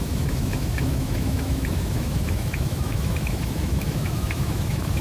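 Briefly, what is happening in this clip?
Ginger tabby cat lapping water from a plastic bowl.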